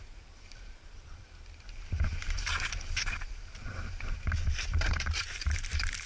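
Wind buffeting the microphone with a low rumble; from about two seconds in, a snowboard's edge scraping over snow in a run of rough, uneven strokes, easing off about half a second before the end.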